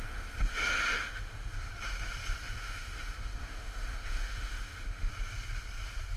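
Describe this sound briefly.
Wind buffeting the microphone of a camera moving downhill with a snowboarder, over the steady hiss of snowboards sliding on packed snow.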